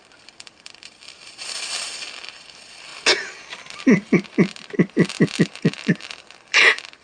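A failing TV flyback transformer crackling with faint sparking clicks, then hissing for about a second and a half as it spurts smoke: its insides are breaking down under high voltage.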